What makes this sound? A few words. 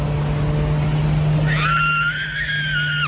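car engine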